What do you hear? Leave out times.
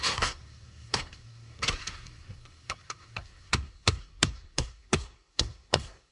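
Hammer striking sheet-metal roof flashing.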